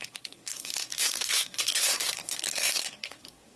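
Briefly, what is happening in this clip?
2023 Prizm Draft Picks trading cards being handled: flipped through, slid and stacked against each other, with crinkling of pack wrappers, in irregular short bursts.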